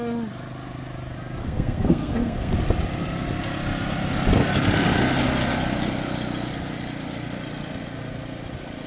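ATV (four-wheeler quad) engine running as the quad drives past, growing louder to about four and a half seconds in, then fading steadily as it rides away down the street.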